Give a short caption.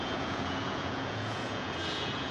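Automatic sliding gate in motion: its electric operator motor running and the steel gate rolling along its track, a steady mechanical hum and rumble.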